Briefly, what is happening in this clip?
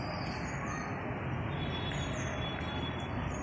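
Spatula scraping and clinking against a black kadai as cooked spinach fry is scooped out into a bowl.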